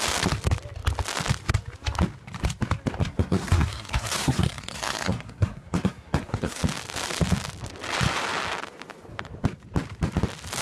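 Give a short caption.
Zambelli professional aerial fireworks display: shell bursts booming in rapid succession.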